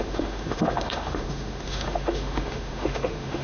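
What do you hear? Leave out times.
Close-miked mouth sounds of a man eating fried instant noodles: slurping strands in off chopsticks and chewing, with wet smacks and clicks at irregular intervals. A faint steady low hum sits underneath.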